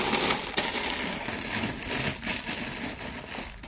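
Clear plastic packaging bag crinkling and rustling as it is handled and lifted, a continuous crackle that fades out just before the end.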